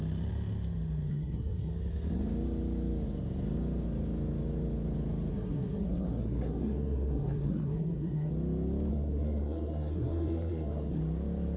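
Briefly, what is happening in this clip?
Polaris RZR side-by-side's engine running at crawling trail speed, its pitch rising and falling as the throttle is worked.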